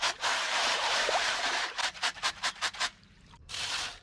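Gravel being washed in a stainless-steel classifier screen shaken in a tub of water: steady splashing and sloshing, then a quick run of short sloshes and gravel rattles about halfway through as the screen is worked up out of the water. A short final burst follows near the end.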